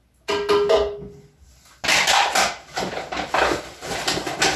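Paper flour bag crinkling and rustling as it is handled and scooped from while ingredients are measured into a bread machine, in a quick run of crackly rustles from about two seconds in. Before that, a brief steady tone with a few soft clatters.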